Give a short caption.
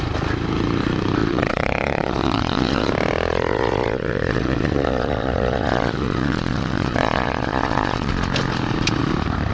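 Small single-cylinder four-stroke 125cc pit bike engines running as they are ridden.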